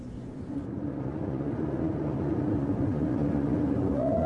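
Dark ambient rumble slowly swelling in loudness under a faint steady hum. About four seconds in, a siren-like wail glides up in pitch and holds.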